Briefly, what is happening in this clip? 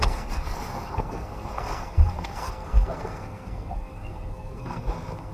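A bass boat on the water: waves lapping against the hull under a faint steady whine, with several sharp knocks and low thuds on the boat.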